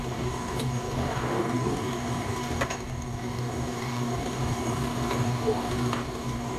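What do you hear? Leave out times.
KitchenAid tilt-head stand mixer running steadily, its beater creaming butter and sugar for cookie dough in the stainless steel bowl, with a few light clicks.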